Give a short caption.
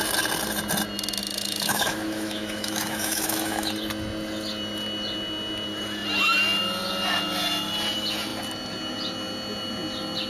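Radio-controlled Hitachi 870 model excavator running, its hydraulics humming steadily as the boom and bucket move.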